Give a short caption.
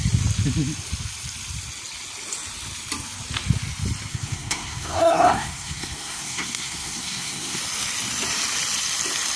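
Vegetables and meat sizzling steadily in a large wok-style pan over a wood fire.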